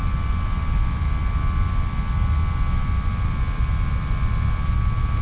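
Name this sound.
model airplane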